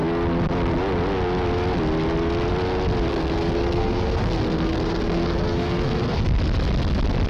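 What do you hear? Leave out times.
On-board sound of a 250 cc four-stroke racing kart engine under hard throttle, loud, its pitch climbing steadily along the straights and dropping sharply several times as the revs fall.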